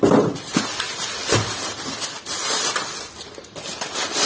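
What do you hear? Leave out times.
Unpacking a small electric surface water pump: cardboard packaging and a plastic bag rustling and crinkling as the pump is pulled out, with a few sharp knocks as things are set down on the wooden bench.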